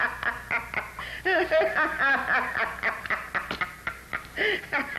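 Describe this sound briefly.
A witch's high-pitched cackling laughter, fast and unbroken, in several long peals separated by short pauses.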